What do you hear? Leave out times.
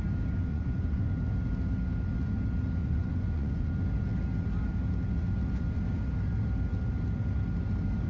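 Boeing 737-800's CFM56-7B turbofan engines heard from inside the cabin: a loud, steady rumble with a steady whine on top.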